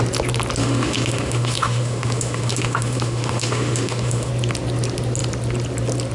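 Two kittens eating soft, wet kitten food from a glass dish: faint, irregular little chewing and licking clicks. A steady low hum runs underneath.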